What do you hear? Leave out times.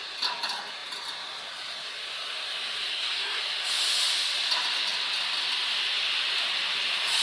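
Stainless-steel bubble washing machine running while its automatic lifting system raises the conveyor belt frame: a steady hissing rush that grows louder.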